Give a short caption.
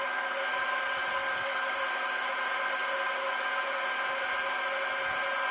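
iRoast hot-air coffee roaster's fan running steadily with a constant whine, churning the beans. A few faint, sharp cracks come through: the beans are starting to crack.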